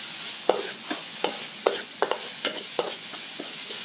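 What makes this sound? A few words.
stir-frying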